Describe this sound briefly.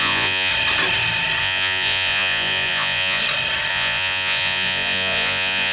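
Outdoor brick-and-mortar work: a steady hiss with a faint hum underneath, broken by scattered sharp taps and knocks of tools on bricks, in a few clusters.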